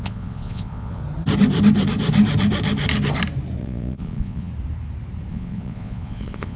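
Small hacksaw rasping through plastic in a quick run of strokes lasting about two seconds, starting about a second in.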